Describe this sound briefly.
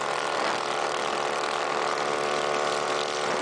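Small minibike engine accelerating.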